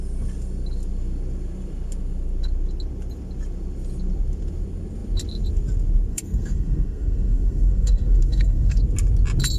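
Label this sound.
car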